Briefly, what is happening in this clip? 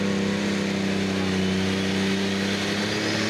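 Pulling tractor's turbocharged engine making a pull: it idles.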